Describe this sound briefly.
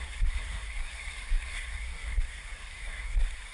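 Wind rushing over a body-worn action-camera microphone.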